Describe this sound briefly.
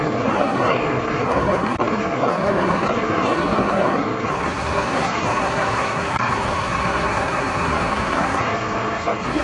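Heavy diesel truck engines running steadily, with people talking in the background.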